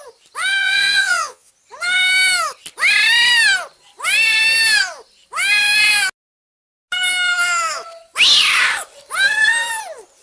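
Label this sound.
cat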